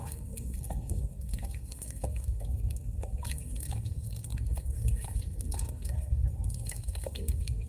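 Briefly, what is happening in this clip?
A solar-powered fountain's jet of water falls and splashes into a small pond, with many quick irregular drips and patters over a steady low rumble.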